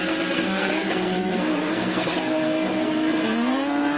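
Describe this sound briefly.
Several rear-wheel-drive dirt rod stock cars racing on a muddy dirt oval. Their engines overlap, each rising and falling in pitch as the drivers rev through the turns, and the sound is loud throughout.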